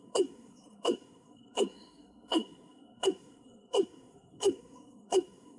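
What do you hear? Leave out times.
Male watercock (Gallicrex cinerea) calling.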